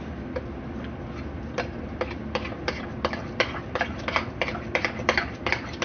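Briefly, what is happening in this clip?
Metal spoon stirring mashed pinto beans and egg in a glass bowl, clicking and scraping against the glass.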